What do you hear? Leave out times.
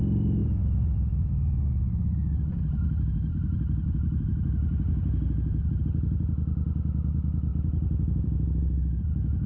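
Harley-Davidson V-Rod Muscle's V-twin engine running through Vance & Hines Competition Series slip-on exhausts with the catalytic converters removed, heard while riding.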